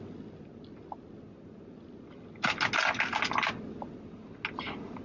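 Quick clicks and rattles of small hard makeup items being handled while someone searches through them: a dense run of about a second starting some two and a half seconds in, then a few fainter clicks near the end.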